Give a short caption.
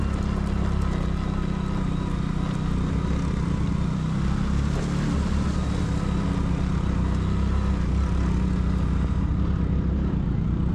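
Motorcycle engine running steadily while the bike is ridden along a rough road.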